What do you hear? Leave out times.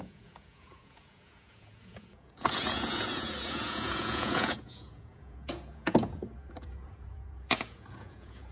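Scattered clicks and knocks of metal and plastic wall-fan parts being handled and set down while the motor and housing are taken apart.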